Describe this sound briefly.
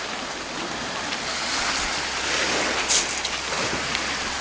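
Black Sea surf washing ashore: a steady, gently swelling hiss of waves, with some wind on the microphone.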